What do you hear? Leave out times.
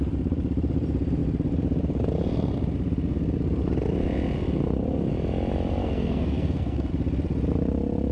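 Yamaha Raptor 700R sport quad's single-cylinder engine riding a dirt trail, revving up and down under throttle with several sharp revs.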